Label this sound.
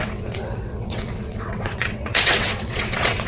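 plastic bag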